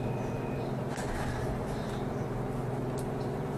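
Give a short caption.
Moving trolleybus heard from inside the cabin: steady hum of the electric drive over road and tyre noise.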